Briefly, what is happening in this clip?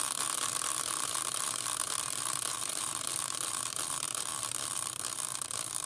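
A prize wheel built on an old caster wheel, spinning freely on its bracket.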